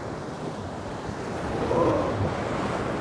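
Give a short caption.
Sea surf washing and breaking against the rocks of a jetty.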